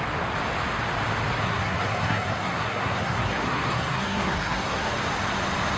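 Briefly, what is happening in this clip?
River water flowing and rippling in a steady rushing noise.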